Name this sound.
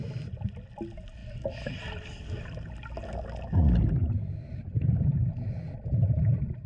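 hull scrubbing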